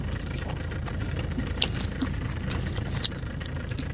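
Car engine idling, heard from inside the cabin as a steady low rumble, with a few light sharp clicks over it.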